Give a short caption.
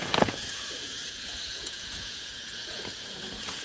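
Steady outdoor insect chorus, with scattered light knocks, taps and rustles.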